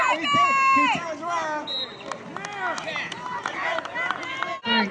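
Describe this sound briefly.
Sideline spectators shouting and cheering, many raised voices overlapping at once.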